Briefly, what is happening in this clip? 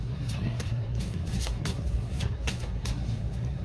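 A deck of oracle cards being shuffled by hand: a quick, irregular run of light card clicks and flutters, over a steady low hum.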